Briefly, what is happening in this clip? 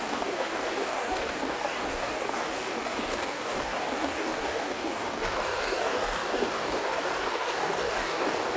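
Shallow river flowing over a cobble bed: a steady rush of running water.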